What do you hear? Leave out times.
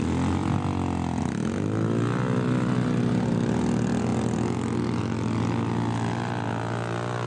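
Motoland XR 250 enduro dirt bike's single-cylinder 250 cc engine revving up and down repeatedly as it rides through deep mud.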